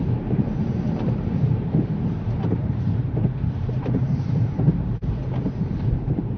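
Steady road and tyre rumble heard inside a Tesla's cabin while it drives on wet pavement, with no engine sound since the car is electric. The sound drops out very briefly about five seconds in.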